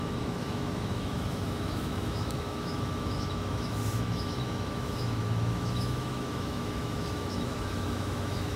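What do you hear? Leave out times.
Steady outdoor background noise.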